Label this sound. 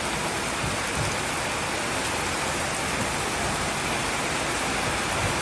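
rain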